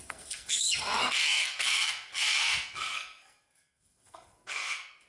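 Parrots squawking loudly: a run of several squawks over about two and a half seconds, then one more near the end.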